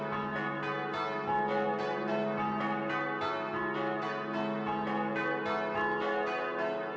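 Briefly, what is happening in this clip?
Simulated peal of four swinging church bells tuned C♯–E–F♯–A♭ (three bronze bells cast in 1929 plus an added smallest bell), rung in the cross rising pattern.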